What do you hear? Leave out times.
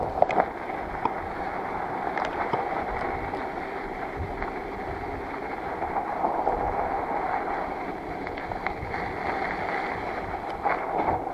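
Northrock XC00 fat-tire bike riding over snow, heard from a handlebar-mounted camera.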